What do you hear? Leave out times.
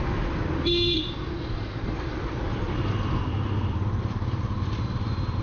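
Motorcycle riding in town traffic: steady engine and road noise.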